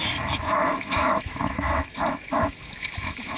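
Seawater sloshing and splashing around a camera held at the water's surface, in short irregular surges.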